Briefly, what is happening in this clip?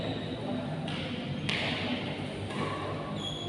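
Badminton rally: several sharp racket-on-shuttlecock hits.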